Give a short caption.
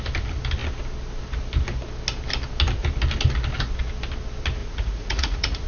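Typing on a computer keyboard: keystrokes clicking in quick, irregular runs.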